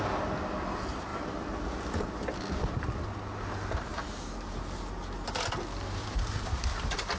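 Tow truck's engine running steadily, heard from inside the cab, with a few light clicks and one short, sharp noise about five and a half seconds in.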